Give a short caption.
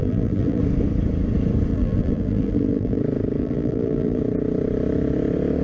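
Suzuki DR-Z250's single-cylinder four-stroke engine running under way, with a constant rush of wind and road noise.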